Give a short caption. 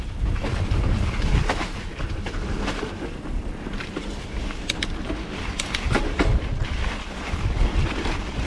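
Mountain bike riding fast along a dirt flow trail: a heavy rumble of wind buffeting the microphone, with tyre noise and scattered clicks and knocks of the bike rattling over the trail.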